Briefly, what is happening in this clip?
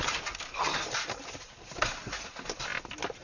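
Car crash on a snowy road picked up by a dashcam microphone.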